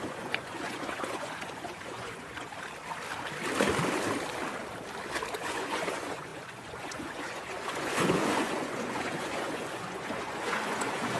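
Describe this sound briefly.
Ocean surf.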